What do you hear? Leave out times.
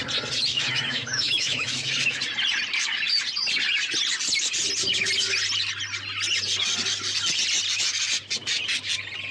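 A flock of budgerigars chattering continuously, a dense mix of warbles, chirps and sharp squawks.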